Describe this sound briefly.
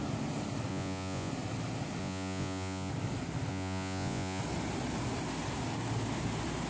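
Off-road truck engine working hard as it plows through a deep, muddy water hole.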